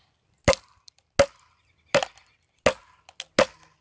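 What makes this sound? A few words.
mallet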